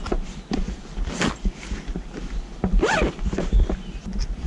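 A clothing zipper pulled close to the microphone in two quick strokes, about one and a half seconds in and again about three seconds in, with small clicks of fabric and gear handling between.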